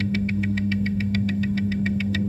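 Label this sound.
watch movement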